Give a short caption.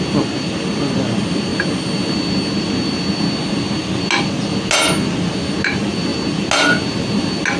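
Hand hammer striking a red-hot steel bar on a steel-plate anvil.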